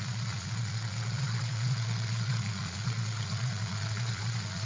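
A steady, loud low hum that holds unchanged, with a faint thin tone above it.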